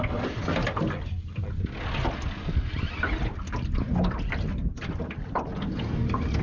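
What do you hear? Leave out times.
Wind buffeting the microphone and water lapping at a jon boat's hull, with many sharp knocks and clicks throughout.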